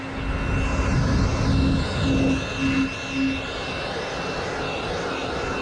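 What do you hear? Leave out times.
Handheld leaf blower running steadily, blowing rinse water off a car's paint for forced-air drying.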